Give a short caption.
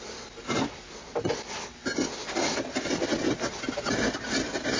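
Soft insulating firebricks being slid and set in place against one another and the sheet-metal frame.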